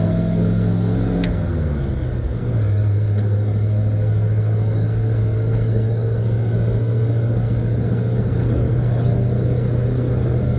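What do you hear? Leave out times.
1970 Chevy C50 dump truck's engine heard from the cab. It idles low.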